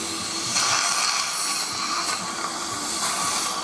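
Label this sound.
dental suction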